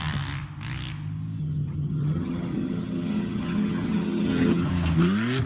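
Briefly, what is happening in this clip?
Pickup truck engine at full throttle as the truck charges across a dirt track.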